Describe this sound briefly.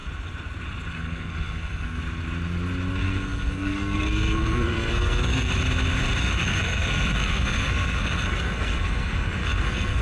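Suzuki Bandit 1250S inline-four motorcycle engine accelerating.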